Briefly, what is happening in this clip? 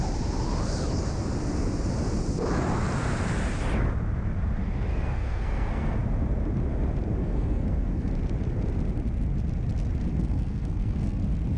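Wind rushing over a skydiver's camera microphone: a loud, steady roar.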